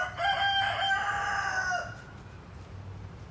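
A rooster crowing once, a single call of about two seconds that opens with a few short notes and then holds a long note that dips slightly as it ends.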